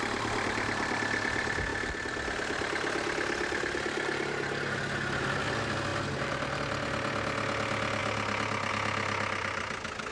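An engine running at a steady speed: a continuous, even drone.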